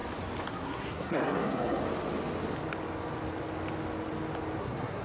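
A single distant rifle shot about a second in, its report rolling away through the woods over about a second, over a steady background hiss.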